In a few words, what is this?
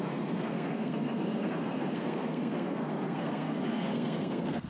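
vehicle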